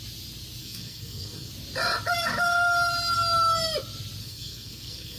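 A rooster crowing once, about two seconds in: a choppy start, then a long held note that drops away at the end.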